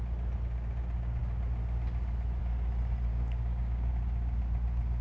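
Steady low electrical hum with faint hiss. There is a faint tick about two-thirds of the way through.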